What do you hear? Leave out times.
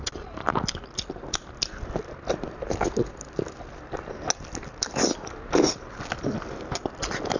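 Close-miked biting and chewing of glazed pork, with many sharp, irregular crunches and wet mouth sounds.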